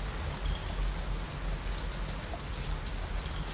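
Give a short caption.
Waterfall pouring steadily into a pool, a constant rush of water. Over it, insects keep up a steady high shrill, with bursts of rapid chirping trills.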